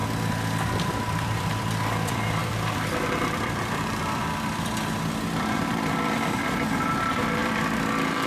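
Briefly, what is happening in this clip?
Engine of an asphalt paver running steadily, mixed with the engines of other paving machinery such as a plate compactor.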